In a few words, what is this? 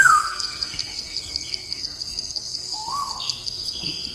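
bird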